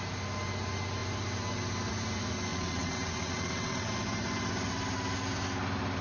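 An engine running steadily at a constant speed, growing gradually louder.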